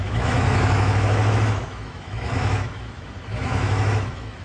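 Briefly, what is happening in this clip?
A truck's diesel engine idling.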